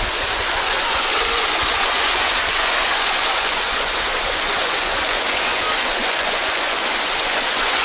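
Shallow mountain stream rushing and splashing over rocks: a steady rush of water that grows a little louder near the end.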